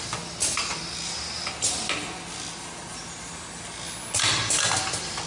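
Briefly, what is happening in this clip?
Cup foil-sealing machine running.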